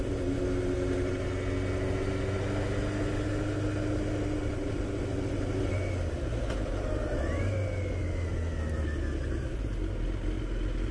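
Motorcycle engine running as the bike is ridden slowly through town, under a steady rush of wind and road noise on the helmet-mounted microphone. The engine note rises briefly about seven and a half seconds in, then eases off over the next two seconds.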